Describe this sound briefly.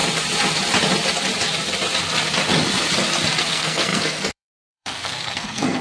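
Cauliflower florets frying in hot oil in an aluminium kadhai on a gas stove.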